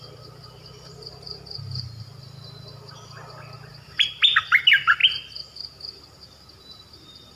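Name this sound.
bird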